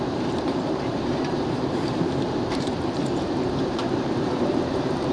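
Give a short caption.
Steady cabin roar of an Airbus A321 in flight, heard from a window seat: a constant low rush of engine and airflow noise with no change in level.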